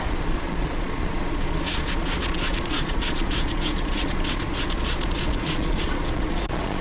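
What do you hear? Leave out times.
Abrasive paper rubbing on a small metal brake caliper guide pin as it is cleaned by hand.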